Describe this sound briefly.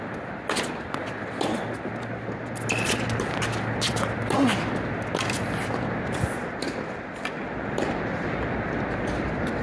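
Tennis rally on a hard court.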